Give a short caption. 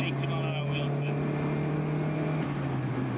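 Saab 900's 16-valve turbocharged four-cylinder engine heard from inside the cabin while driving.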